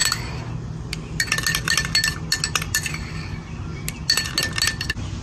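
Metal spoon clinking against a small ceramic bowl while stirring a mayonnaise sauce, in three spells of quick clinks with short pauses between.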